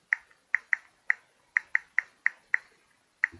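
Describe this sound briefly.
Mobile phone key clicks as the phone's keys are tapped.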